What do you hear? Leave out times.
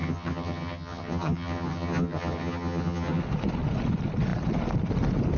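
Wind buffeting the camera microphone as a Polygon Siskiu mountain bike rolls over a sandy, stony desert trail, with the crunch of the tyres and scattered clicks and rattles from the bike.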